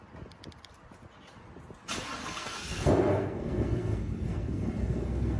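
A 2018 Ford Mustang GT's 5.0-litre Coyote V8, running on E85 with catted headers, cold-started. The starter cranks for about a second starting one and a half seconds in, then the engine catches with a loud flare about two and a half seconds in and settles into a steady fast idle.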